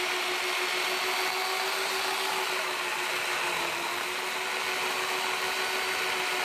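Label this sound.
chainsaw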